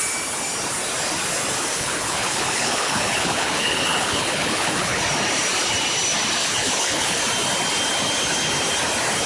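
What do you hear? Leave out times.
Boeing 727's Pratt & Whitney JT8D turbofan running on the ground: a loud, steady rush of jet noise with a high turbine whine.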